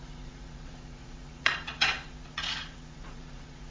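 A few short clinks and scrapes of a metal utensil against a steel karahi, clustered about two seconds in, over a steady low hum.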